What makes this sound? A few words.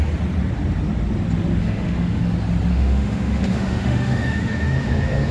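traffic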